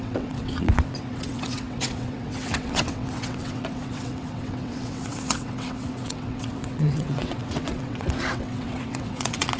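Rustling and light taps of glossy photo cards and clear plastic binder sleeves being handled, as a large photo card is slid into a sleeve pocket, over a steady low hum.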